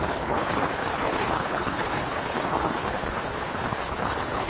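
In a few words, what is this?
rain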